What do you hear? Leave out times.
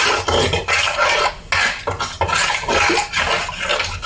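A spoon stirring a liquid sauce in a metal bowl, scraping repeatedly against its sides.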